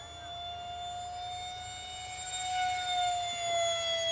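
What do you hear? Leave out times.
Electric ducted fan of a Wings Maker J-10B model jet (a five-blade 70 mm fan on an outrunner motor) whining steadily in flight.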